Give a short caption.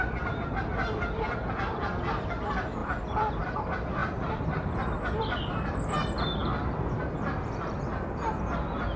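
Birds calling.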